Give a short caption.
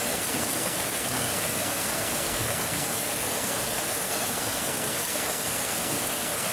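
Thunderstorm: steady rain falling.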